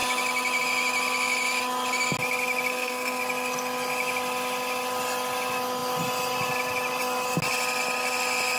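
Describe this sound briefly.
Electric power tool running while working wood: a steady motor hum and whine that shifts in tone a few times, with a handful of sharp knocks.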